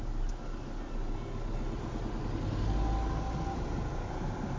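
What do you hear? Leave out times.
Road noise inside a moving car, picked up by a dashcam.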